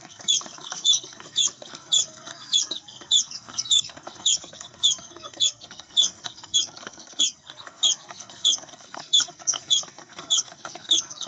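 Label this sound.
chick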